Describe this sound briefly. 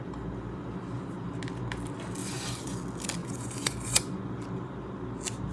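A paper sticker label being handled and pressed around a miniature plastic toy bottle: many small crisp clicks and ticks.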